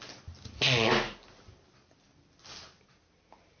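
One sudden, loud, explosive burst of breath and voice from a child about a second in, like a cough, lasting about half a second. Faint rustles and a few small clicks follow.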